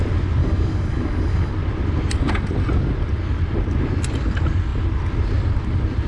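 Wind buffeting the microphone of a handlebar-mounted camera on a moving bicycle: a steady low rumble, with a few short clicks and knocks from the bike in the middle of it.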